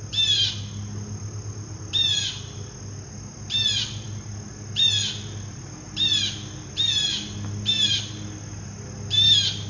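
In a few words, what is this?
blue jay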